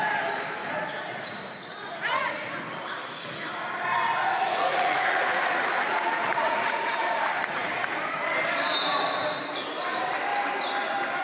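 Basketball dribbled on a hardwood gym floor, with players' and onlookers' indistinct voices in the echoing gym.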